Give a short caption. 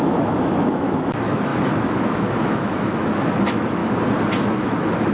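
Steady cabin roar of an Airbus A321-211 in cruise, from engine and airflow noise.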